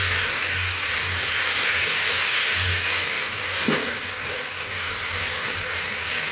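Rice-and-drumstick-flower chila batter sizzling on a hot tawa greased with mustard oil: a steady frying hiss as the freshly poured batter cooks.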